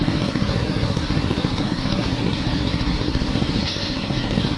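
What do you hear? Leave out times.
Belt-driven circular saw bench powered by a stationary engine, running steadily while its large blade rips a coconut log lengthwise into beams.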